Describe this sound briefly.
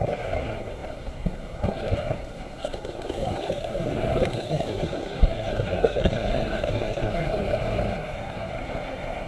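Muffled underwater noise heard through an action camera's waterproof housing.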